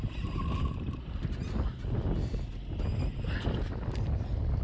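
Wind buffeting the microphone, with water slapping against the hull of a small aluminium boat.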